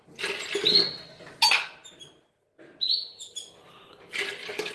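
Small cage birds chirping in short high whistles, while water is poured from a stainless-steel bird water cup into a plastic jar.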